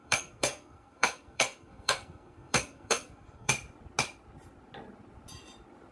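Hammer striking the rear end of an electric motor: ten sharp metallic knocks, about two a second, that stop about four seconds in. A fainter knock and a short scrape follow.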